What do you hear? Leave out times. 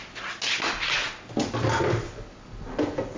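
Cookware being handled on a gas stove: a pot and pan knocking and scraping against the grates in a run of short clatters.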